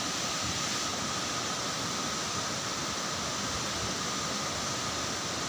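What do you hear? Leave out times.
Steady rush of a roadside mountain waterfall cascading over rocks and across the road, an even wash of water noise.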